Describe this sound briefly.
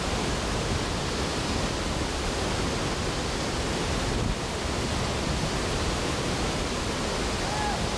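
Steady, dense rush of a large waterfall pouring into its plunge pool, with the churning water of the pool below.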